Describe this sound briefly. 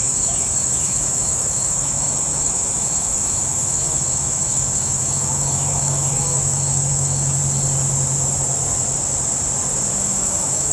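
A steady, high-pitched chorus of crickets and other insects, with a fainter chirp pulsing at an even rate underneath it.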